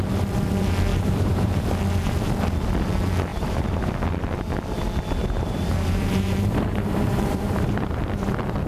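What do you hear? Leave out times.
DJI Phantom 2 quadcopter's motors and propellers buzzing steadily in flight, heard close up from the camera on board, mixed with wind on the microphone.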